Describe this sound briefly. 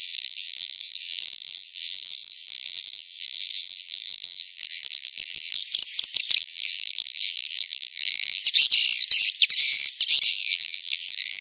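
Swiftlet calls played as a lure to draw swiftlets in to call and roost.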